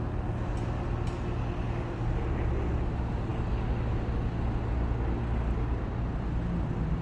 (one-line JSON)
{"title": "berlin: grenzallee - A100 - bauabschnitt 16 / federal motorway 100 - construction section 16: crane lifts steal beam", "date": "2016-04-16 17:16:00", "description": "big crane lifts big steal beam\napril 16, 2016", "latitude": "52.47", "longitude": "13.46", "altitude": "37", "timezone": "Europe/Berlin"}